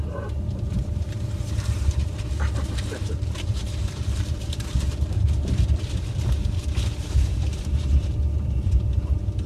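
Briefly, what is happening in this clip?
Electric passenger train running, heard from inside the carriage.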